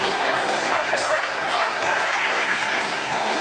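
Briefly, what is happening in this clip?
Live basketball game sound in a large gym: the ball dribbling on the court, sneakers squeaking and players and spectators talking and calling out.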